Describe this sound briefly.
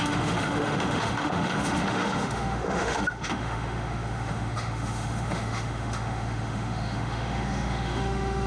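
Kubota U-30-5 mini excavator's diesel engine running as the boom and bucket are worked and the machine tracks forward, with frequent sharp clanks and knocks from the machine.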